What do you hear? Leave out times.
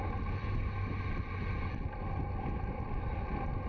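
Steady rush of wind over a bicycle-mounted camera's microphone on a fast road-bike descent at about 50–57 km/h, with no breaks or sudden sounds.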